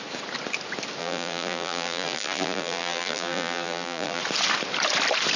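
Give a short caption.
Footsteps and rustling in dry fallen leaves, with scattered small clicks.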